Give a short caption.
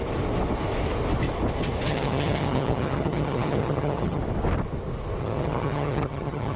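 Passenger express train running along the line, a steady rumble of the coaches with wheels clattering over the rail joints now and then.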